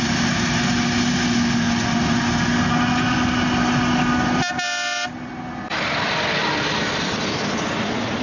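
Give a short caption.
Forage harvester and tractor diesel engines running steadily under load while chopping and hauling maize for silage, a continuous heavy hum. The tone changes abruptly several times.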